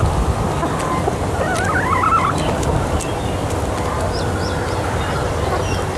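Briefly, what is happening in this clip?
Domestic chickens clucking softly as they forage.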